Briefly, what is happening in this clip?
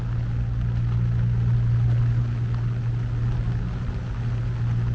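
A steady low mechanical hum, like a running motor, under a soft hiss of rain.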